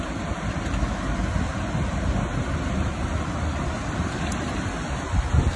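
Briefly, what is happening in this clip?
Steady hiss of rain falling on a wet city street, with traffic driving through the wet road below.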